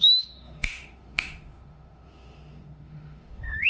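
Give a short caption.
Cockatiel whistling.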